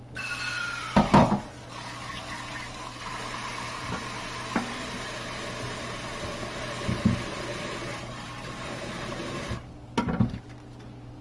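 Kitchen tap running into the sink for about nine seconds, with a few knocks and clatters at the sink; the loudest clatters come just after the water starts and just after it stops.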